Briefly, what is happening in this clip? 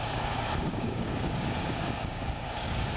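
Chetra T-20.01Ya crawler bulldozer's diesel engine running steadily as the machine pushes topsoil with its blade.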